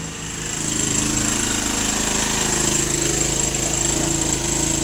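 Ferrex 3300W petrol inverter generator's engine running steadily under load from plugged-in appliances, getting louder about a second in, with a thin high whine over it.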